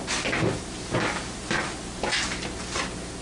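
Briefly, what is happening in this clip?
Egg frying in oil in a small non-stick pan on a gas burner.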